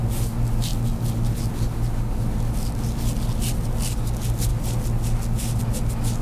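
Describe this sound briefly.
A steady low machine hum, with faint light clicks scattered throughout.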